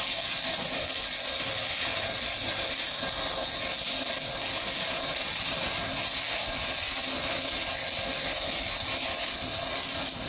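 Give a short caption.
Stick (SMAW) welding arc crackling and sizzling steadily as a stringer bead is run on flat steel plate.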